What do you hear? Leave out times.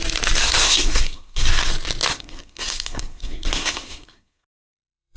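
Yellow kraft-paper mailer envelope being torn open by hand, in several rips with crinkling paper.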